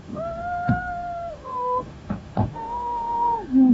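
Three long calls, each held on a steady pitch and dropping a step between them, the last sliding down at the end. A few sharp clicks of a plastic DVD case being handled and turned over on a wooden floor are heard among them.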